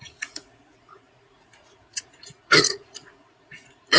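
A man belching after chugging a drink: a few faint clicks, then a loud short burp a little under three seconds in and a shorter one near the end.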